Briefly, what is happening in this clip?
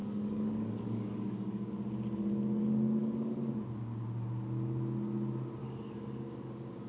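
A motor vehicle's engine passing.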